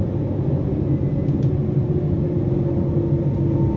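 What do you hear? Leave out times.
Running sound inside a JR Hokkaido 721 series 0-subseries electric multiple unit with thyristor phase control.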